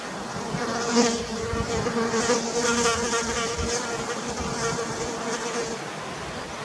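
A flying insect buzzing close by, a steady wavering hum that starts about half a second in and fades out about a second before the end.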